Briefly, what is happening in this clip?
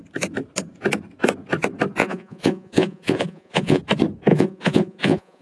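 Hammer driving a galvanized toothed nail plate into the wooden rafters at a ridge joint.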